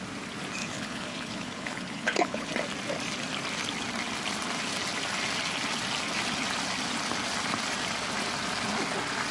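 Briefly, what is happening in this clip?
Grated tomato and chopped peppers sizzling and simmering in a frying pan on a portable gas burner, the bubbling growing a little louder.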